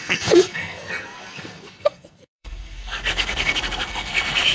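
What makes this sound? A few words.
cat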